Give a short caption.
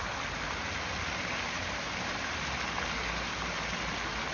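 Fountain jets splashing into a stone basin: a steady rush of falling water.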